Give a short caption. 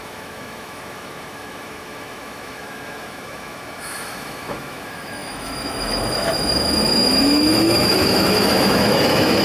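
London Underground 1995 Stock train humming steadily while stationary.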